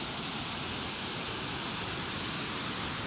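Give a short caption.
Waterfall swollen after a flash flood, a steady full roar of water pouring over rock.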